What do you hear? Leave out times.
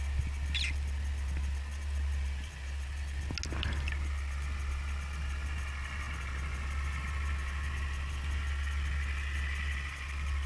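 Underwater sound.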